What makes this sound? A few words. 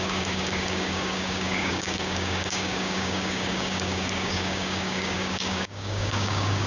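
kitchen utensil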